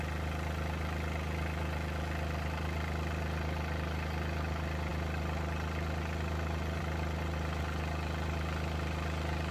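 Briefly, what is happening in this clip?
Suzuki Multicab's F6A three-cylinder engine running steadily, heard at the tailpipe, broken by random misfires that sound as an irregular "tak... takatak... tak" in the exhaust.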